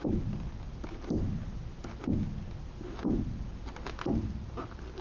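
A paint-covered balloon dabbed onto a wet acrylic-painted canvas and lifted off: six soft taps about a second apart.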